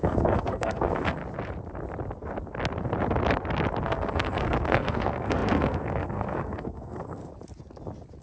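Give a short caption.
Strong gusty wind buffeting the microphone.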